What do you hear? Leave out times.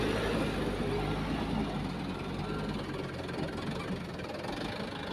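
Diesel engines of a Kobelco hydraulic excavator and an idling dump truck running steadily.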